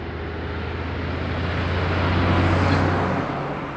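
A flatbed lorry drives past close by. Its diesel engine runs with a steady low note over tyre and road noise, growing louder to a peak about two and a half seconds in and then fading as it goes by.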